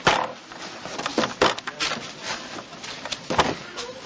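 A congregation stirring in a church between the sermon and a hymn: scattered sharp knocks and thuds with rustling. The clearest knocks come about a third of a second in, around a second and a half, and near the end.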